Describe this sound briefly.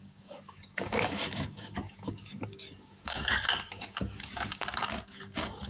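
Handling noise from a cylindrical perfume case with a chain handle being gripped and worked at its lid: short clicks, rustles and small knocks.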